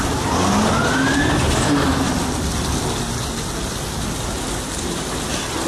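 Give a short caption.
Wind rushing over the microphone on a ride aboard Bolt, the powered roller coaster, over a steady electric motor hum.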